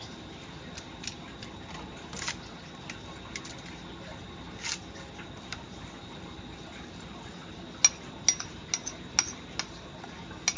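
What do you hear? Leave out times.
Metal spoon clinking against a ceramic bowl as a seasoning mix is scooped out and spread over fish fillets: a few light clicks.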